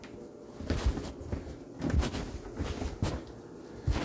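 Handling noise from a phone being carried and moved about: irregular soft knocks and rustling, a few every second or so.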